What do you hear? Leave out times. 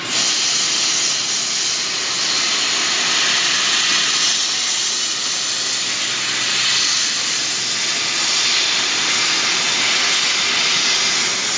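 SZL1-1325M laser cutting machine cutting thin sheet metal: a steady hiss of assist gas and cutting at the nozzle.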